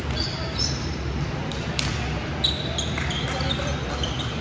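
Indoor basketball game: a ball bouncing on the court with sharp knocks, and many short high squeaks of sneakers on the floor, over a steady low rumble of hall noise and voices.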